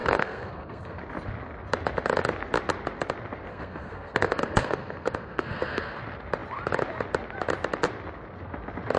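Aerial fireworks display going off in clusters of rapid cracks and pops, a fresh cluster every couple of seconds.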